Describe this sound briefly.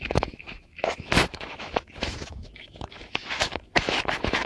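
Footsteps hurrying down steep trail steps.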